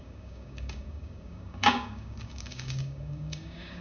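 Scissors snipping a small piece of clear tape in two: one sharp snip about two seconds in, followed by a few light clicks of the tape and scissors being handled.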